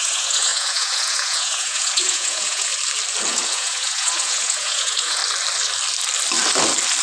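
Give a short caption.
Chicken and potato cubes sizzling in hot oil in a pan.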